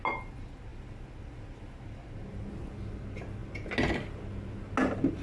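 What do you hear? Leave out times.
Light clinks and taps of a plastic spatula against a ceramic plate.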